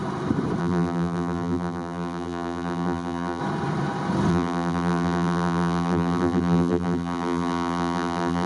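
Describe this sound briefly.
Lifted UAZ off-roader's engine running steadily as it crawls down a muddy bank and into a shallow, water-filled rut.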